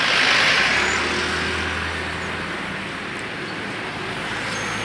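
Road traffic beside a footpath: a car passes close by, its noise swelling to a peak about half a second in and then fading. A low engine hum from another vehicle runs on for a couple of seconds after it.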